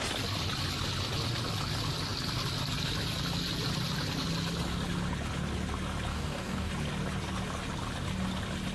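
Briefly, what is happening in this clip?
Water trickling steadily through an aquaponics system.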